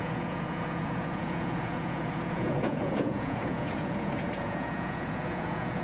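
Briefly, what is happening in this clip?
Large crawler bulldozer's diesel engine running steadily.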